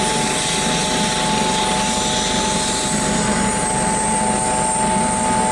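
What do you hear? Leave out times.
Steady whine of a multirotor drone's propeller motors.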